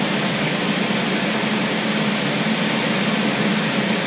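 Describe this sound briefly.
Steady hissing rush of pots of water at a hard boil on an electric stove, giving off heavy steam.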